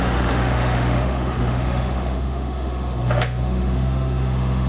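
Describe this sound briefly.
Hitachi ZX26U mini excavator's diesel engine running steadily while the machine slews and works its boom.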